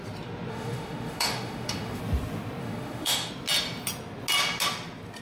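Metal knife and fork clinking and scraping against a ceramic plate while cutting a roasted chicken drumstick: a run of about eight sharp clinks, coming closer together in the second half.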